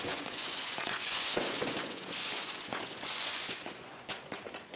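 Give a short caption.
Fireworks going off loudly.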